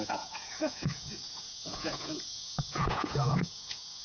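A steady, high-pitched insect chorus buzzing outdoors in summer. A few brief knocks and short snatches of voice sound over it, the loudest burst coming about three seconds in.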